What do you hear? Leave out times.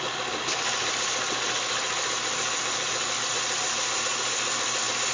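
Benchtop belt sander running steadily with a low motor hum.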